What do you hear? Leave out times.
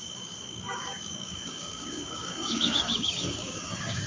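Background ambience.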